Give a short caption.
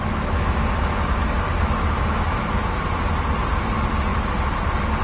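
Engine of a parked Chevrolet police SUV idling with a steady low rumble.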